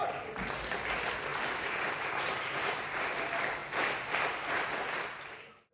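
An audience applauding: a dense, steady clapping that cuts off abruptly near the end.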